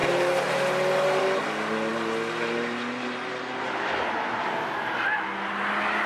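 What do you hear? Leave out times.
Several sports cars passing one after another on a racetrack. Their engine notes rise and fall in pitch as they come through the corners.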